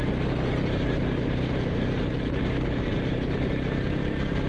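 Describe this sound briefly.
ATV quad bike engine running steadily at cruising speed on a gravel dirt track, with an even rushing noise over it and no change in speed.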